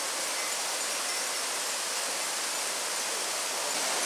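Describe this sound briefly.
Shokei-daru waterfall pouring into its plunge pool: a steady rush of falling water, with no pitch and no rhythm.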